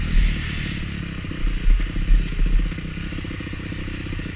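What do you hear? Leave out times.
Motocross dirt bike engine on the trail, its revs rising and falling in repeated bursts, with the bike rattling and clattering over rough ground.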